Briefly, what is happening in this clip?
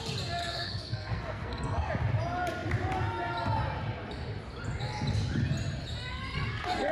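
Basketball bouncing on a hardwood gym floor during play, mixed with the voices of players and spectators, all echoing in a large gymnasium.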